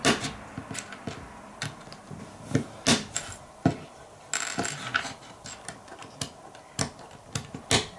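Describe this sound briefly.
K'nex plastic rods and connectors being snapped together and handled on a wooden tabletop.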